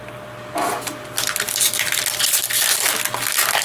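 Foil wrapper of an SPX hockey card pack being torn open and crinkled by hand: a dense run of crackling that starts about one and a half seconds in.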